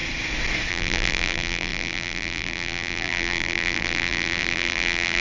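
Rear-mounted diesel engine of a Mercedes-Benz O 405 N city bus idling steadily at a stop, briefly louder about half a second in.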